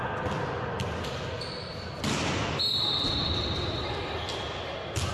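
A volleyball being struck during play in a gym: a few sharp smacks that echo in the hall, the loudest about two seconds in. A brief high squeal follows it, over a background murmur of spectators' voices.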